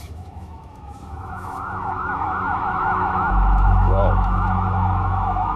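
Several sirens wailing at once, their rising and falling sweeps overlapping and growing steadily louder. A deep low rumble comes in about halfway through.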